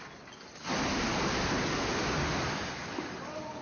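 A frozen-waterfall ice pillar breaking off and crashing down: a sudden loud rushing crash about a second in that lasts around two seconds and then dies away.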